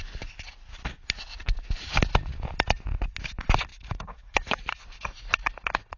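Handling noise of a GoPro camera being fixed and adjusted in its mount inside a car: a quick, irregular run of clicks, knocks and scrapes.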